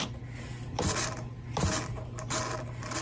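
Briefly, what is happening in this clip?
Clear plastic zip-lock bag crinkling in short, irregular bursts as it is handled and opened.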